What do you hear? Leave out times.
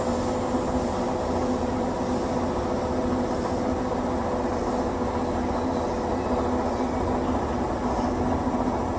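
Keisei 3500 series electric train standing at the platform, its onboard equipment giving a steady hum with a few held tones.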